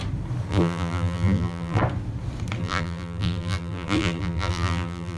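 Handling noise on a desktop: scattered light clicks and knocks of plastic gear and cable being moved, with one sharper knock about two seconds in, as a dome security camera and network cable are brought onto the desk.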